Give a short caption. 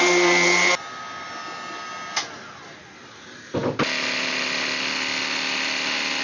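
Random orbital sander spinning up on wood.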